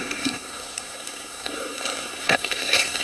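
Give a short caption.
Ice axe picks striking into waterfall ice: a series of sharp, irregularly spaced hits.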